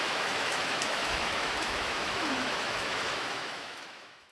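Heavy rain falling, a steady dense hiss that fades out over the last second.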